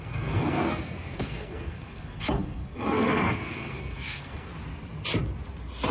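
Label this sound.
diesel vehicle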